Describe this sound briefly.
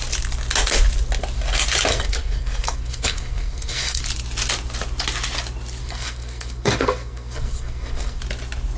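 Foil and plastic trading-card packaging being handled and torn open, with irregular crinkling and sharp crackles over a steady low hum.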